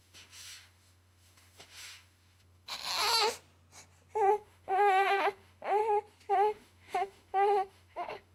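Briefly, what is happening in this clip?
One-month-old baby crying.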